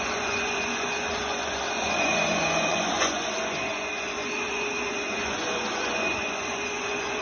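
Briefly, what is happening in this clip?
Dirt Devil Breeze upright vacuum running on carpet, a steady motor whine over the suction noise as it picks up crunchy debris.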